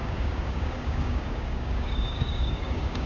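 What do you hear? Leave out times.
Steady low outdoor rumble.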